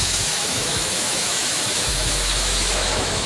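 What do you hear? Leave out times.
Twin jet engines of an F/A-18 Super Hornet running at high launch power on a carrier flight deck, heard from a distance as a steady high hiss.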